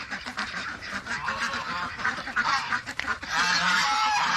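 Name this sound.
goose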